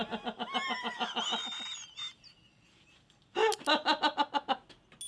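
People laughing: a long run of rapid giggling that rises and falls in pitch, then, after a short lull, a second burst of about half a dozen quick 'ha' pulses.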